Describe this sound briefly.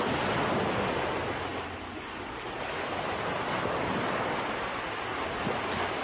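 Ocean surf: waves washing in continuously.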